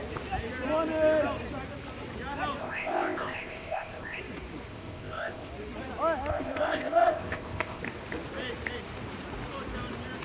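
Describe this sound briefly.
Steady splashing of water polo players swimming and thrashing in a pool.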